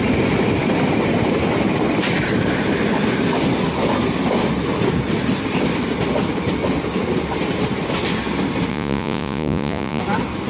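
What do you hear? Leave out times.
Suburban EMU local train running along the track, the wheels and carriages rattling in a steady, loud rush, heard from the open doorway of a coach.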